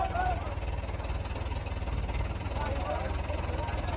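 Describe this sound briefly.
Crowd of people talking and calling out over a steady low hum.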